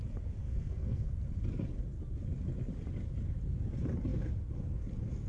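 Wind buffeting the camera microphone: a continuous low rumble.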